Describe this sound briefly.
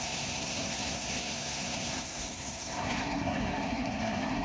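Handheld fiber laser welder in cutting mode cutting 3 mm stainless steel plate with compressed-air assist gas.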